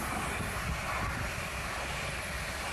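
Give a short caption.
ETR 350 'FLIRT' electric multiple unit passing close by at speed.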